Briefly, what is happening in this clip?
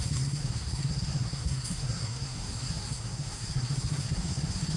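Steady high-pitched drone of insects in the forest, with a constant low rumble underneath and a few faint clicks.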